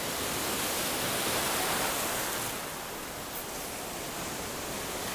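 Ocean surf breaking and washing close by, a steady, loud rush of foaming water that swells a little about one and a half seconds in.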